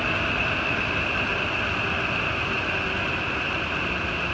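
2008 Ford F-250 engine idling steadily, its serpentine belt running over the newly replaced tensioner with no grinding from the tensioner pulley.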